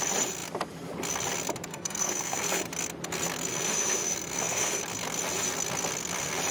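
A sailboat's cockpit winch clicking on its pawls as the jib's roller-furling line is hauled in by hand with one wrap around the drum, rolling up the jib.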